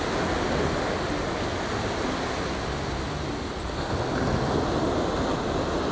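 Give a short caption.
Steady rush of small surf washing onto a sandy beach, with wind rumbling on the microphone.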